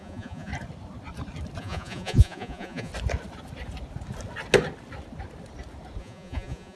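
A young dog panting, with scattered light clicks and two louder short knocks, about two and a half and nearly four and a half seconds in.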